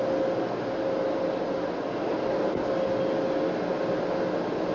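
Car-wash water spray and foam hitting a car's windshield, heard from inside the cabin as a steady rushing noise over a steady hum. A single knock comes about two and a half seconds in.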